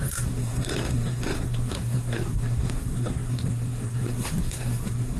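A person chewing a dry-roasted whole black bean, with irregular crisp crunches.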